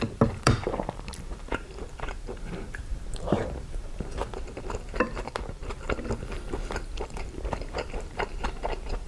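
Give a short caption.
Close-miked eating of chicken gumbo with rice: biting into and chewing the food, with irregular sharp mouth clicks and smacks throughout.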